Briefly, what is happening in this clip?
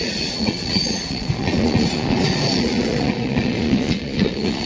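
Train wheels running on the rails as a train passes, clattering, with a steady high-pitched wheel squeal.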